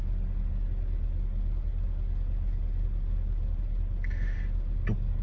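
Steady low rumble of road traffic, with a brief faint high tone about four seconds in and a light click just after.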